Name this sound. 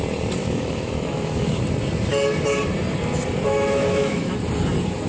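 car horn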